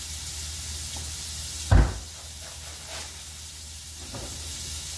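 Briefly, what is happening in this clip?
Chopped bacon and minced garlic sizzling steadily in a pot on a gas burner.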